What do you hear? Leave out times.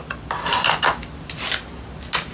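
Small plastic diamond-painting trays handled and wiped: scattered light clicks and short rubbing rustles of plastic.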